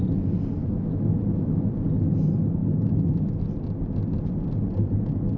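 Steady low road noise of a vehicle driving on wet pavement, tyre and engine drone heard from inside the cabin.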